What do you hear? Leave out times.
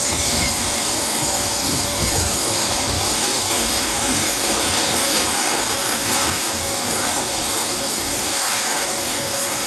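Wet/dry shop vacuum running steadily with a constant motor whine, its hose nozzle sucking sudsy standing water out of the bottom of a dishwasher tub whose drain is backing up.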